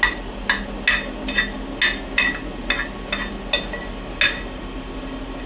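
Wooden chopsticks knocking and clicking against the inside of a dry pot while stirring dried anchovies being toasted before broth is made: about a dozen sharp, irregular clicks over the first four and a half seconds, then they stop.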